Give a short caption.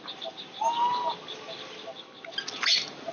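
Baby macaques squealing and shrieking as they scuffle.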